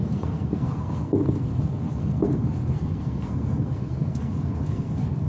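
Dry-erase marker writing on a whiteboard: faint strokes with a few light taps of the tip on the board, the clearest about one and two seconds in.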